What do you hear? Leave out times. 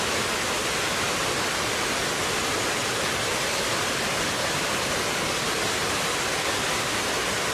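Rocky mountain stream rushing over cascades and a small waterfall.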